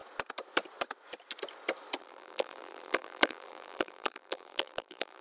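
Typing on a computer keyboard: a quick, irregular run of key clicks, several a second.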